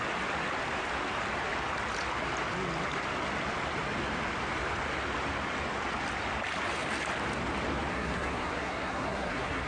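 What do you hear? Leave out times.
River water lapping and trickling close to the microphone, held steady.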